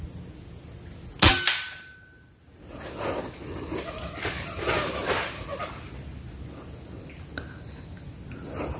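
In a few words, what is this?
air rifle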